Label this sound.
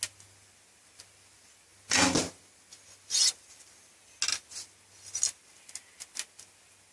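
recurve bow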